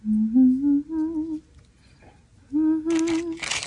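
A woman humming a short wavering tune to herself in two brief phrases. Near the end a loud crinkling rustle starts.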